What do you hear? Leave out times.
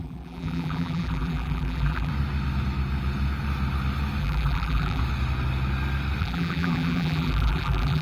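Kubota M6040SU tractor's diesel engine running under load as the tractor churns through deep paddy mud.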